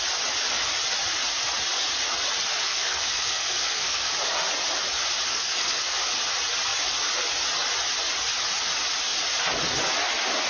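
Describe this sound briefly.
Water rushing down a backyard pool water slide and pouring into the pool.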